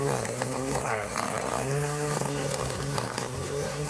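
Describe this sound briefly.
Battery-powered string trimmer running, its electric motor and spinning line whining steadily as it cuts grass along the edge.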